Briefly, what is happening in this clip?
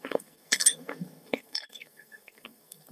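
Close-miked chewing of cake, a dense run of small mouth clicks.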